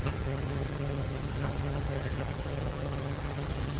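Caterpillar excavator's diesel engine running steadily as the machine works close by.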